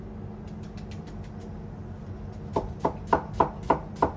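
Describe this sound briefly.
Pork cutlet deep-frying in hot oil: a steady sizzle with scattered pops and clicks.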